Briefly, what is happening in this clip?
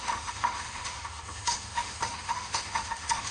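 Ice cubes clinking and rattling against a glass coffee server as freshly brewed pour-over coffee is swirled over the ice to chill it, with many small irregular clinks throughout.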